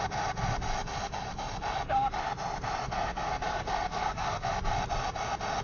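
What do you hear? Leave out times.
P-SB7 spirit box radio sweeping the FM/AM bands.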